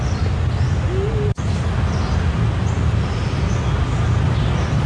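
Outdoor forest ambience: small birds chirping repeatedly over a steady low rumble. The sound drops out for an instant about one and a half seconds in.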